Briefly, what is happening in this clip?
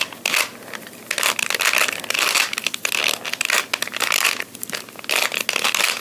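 A 2x2 Rubik's cube being turned fast during a speedsolve: rapid plastic clicking and clacking of the layers, in spurts with short pauses between them.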